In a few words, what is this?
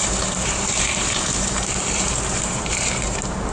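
pouring water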